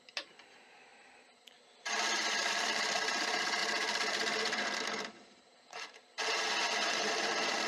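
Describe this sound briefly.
Turning tool cutting a monkey puzzle bowl spinning on a wood lathe.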